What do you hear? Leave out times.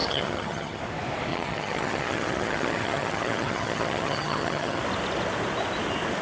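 Steady rushing outdoor noise like running water.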